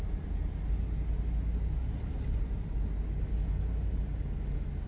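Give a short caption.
A truck driving slowly, heard from inside the cab: a steady low rumble of engine and road noise that swells and eases a little as it goes.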